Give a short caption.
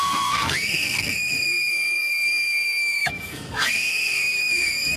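Teenage riders on a Slingshot reverse-bungee ride screaming.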